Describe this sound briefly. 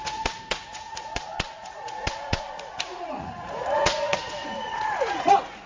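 A whip being cracked again and again by a stage performer: more than a dozen sharp, loud cracks at irregular intervals.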